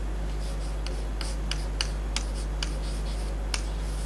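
Chalk on a blackboard while an equation is being written: a series of short, irregular taps and scratches over a steady low hum.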